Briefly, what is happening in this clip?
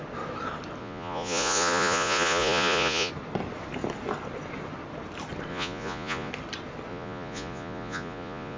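A person eating Nagasaki champon noodles close to the microphone: a few short slurps.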